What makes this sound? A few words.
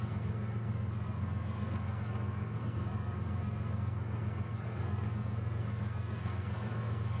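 diesel locomotive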